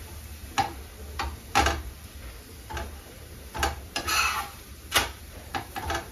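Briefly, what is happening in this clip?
Light, irregular clicks and taps of a metal spatula on an iron tawa while a paratha cooks.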